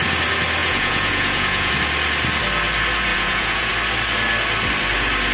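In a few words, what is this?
car engine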